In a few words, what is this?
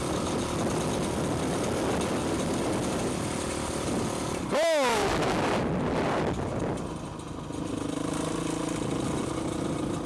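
dirt bike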